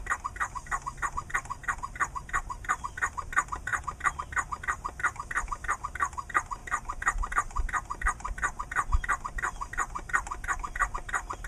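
Hand-squeezed vacuum pump from a brake bleeder kit being worked to pull vacuum on a boat outdrive for a seal test, giving a fast, even run of short squeaks, about four or five a second.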